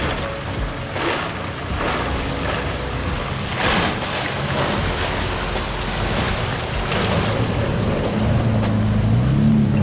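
Toyota Tacoma pickup driving through a deep, ice-skinned mud puddle: water and slush splash around its tyres in several loud surges. From about two-thirds of the way in, its engine revs up and down as it pushes through the mud.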